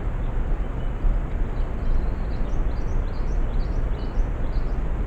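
Steady low background noise from a trail camera's microphone in the bush, with a small bird's faint, high chirps: a run of short falling notes through the middle and a few more near the end.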